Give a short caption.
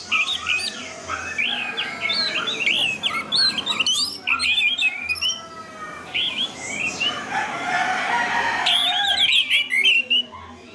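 Several orange-headed thrushes singing at once: fast, varied whistled and chattering phrases that overlap in dense bursts, broken by short lulls.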